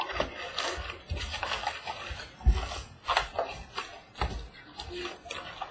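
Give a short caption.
Cardboard trading-card box being opened and its foil-wrapped card packs handled: irregular rustling and scraping with a few sharp knocks.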